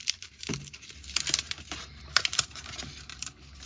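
Hands handling and pressing out 3D puzzle pieces from their sheets: an irregular run of small clicks, snaps and light crinkles.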